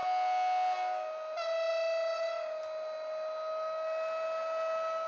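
Sound decoder of a model ÖBB Taurus electric locomotive playing through its upgraded speaker: two horn blasts, the second on a different note, about half a second and one and a half seconds in, over a steady electric traction whine that climbs slowly in pitch as the loco runs.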